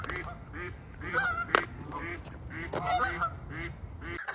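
A flock of Canada geese honking over and over, short repeated calls over a low steady rumble. One sharp click stands out about halfway through, and the sound stops abruptly near the end.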